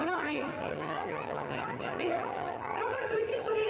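Crowd of children's voices chattering and calling out all at once, many high voices overlapping into a steady babble.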